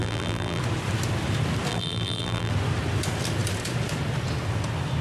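Steady street traffic rumble. A short high beep comes about two seconds in, and a quick run of sharp clicks a little after three seconds.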